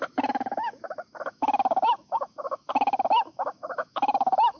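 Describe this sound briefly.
White-breasted waterhen calling.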